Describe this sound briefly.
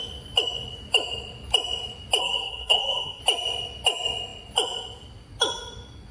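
A recorded bird lure call played through a portable bird-trapping speaker.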